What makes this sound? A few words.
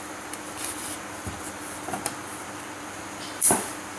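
scissors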